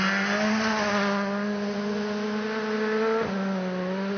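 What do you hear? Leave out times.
Rally car running at high revs as it approaches and passes close by on a gravel stage, over a strong rushing hiss.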